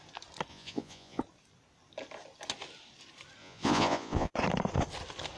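Handling noise among dry twigs and leaves: a few scattered light clicks, then a cluster of sharp knocks and crackles from about three and a half seconds in.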